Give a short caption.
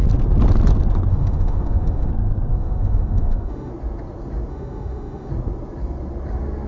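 Car driving noise picked up by a dash cam inside the car: a loud, steady rumble of engine and tyres on the road.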